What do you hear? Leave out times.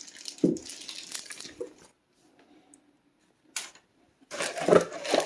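Crumpled kraft packing paper and thin plastic wrap crinkling and rustling as packages are handled, in bursts with short quiet gaps.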